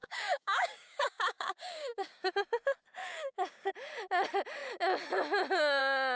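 A woman laughing hard in quick, gasping bursts. Near the end it turns into one long, drawn-out note that slides slowly down in pitch, an odd laugh.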